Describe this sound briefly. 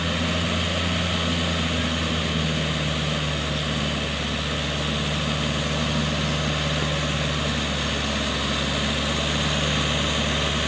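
Yanmar EF494 tractor's diesel engine running steadily as it tills a flooded rice paddy, growing louder as it comes closer.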